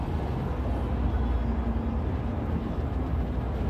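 Engine and road noise heard from inside a vehicle's cab while it cruises on a motorway: a steady low rumble.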